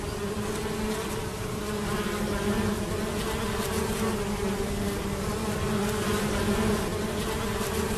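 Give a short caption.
Many honeybees flying and foraging together, buzzing in one continuous, steady hum of overlapping wingbeats.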